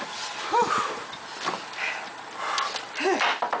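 Short wordless grunts and breathy vocal sounds from men, with a quick run of sharp knocks about three and a half seconds in.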